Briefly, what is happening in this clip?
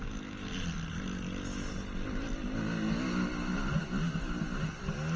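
2014 Honda CRF 250's single-cylinder four-stroke engine at race throttle, its revs climbing and dropping again and again, with brief dips where the throttle is shut off.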